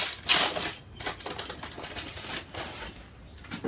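A packet of decoupage tissue paper rustling and crinkling as it is worked open by hand. The rustling is loudest in the first second, then lighter crinkles come and go.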